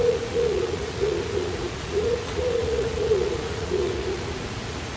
Soundscapes > Nature
Two forest birds intercommunicate from a distance close to a motorway on a hot humid summer afternoon just outside Dalstorp Sweden. Original field-recording.